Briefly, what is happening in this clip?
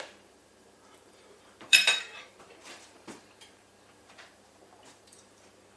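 Metal fork clinking and scraping on a plate of baked pasta.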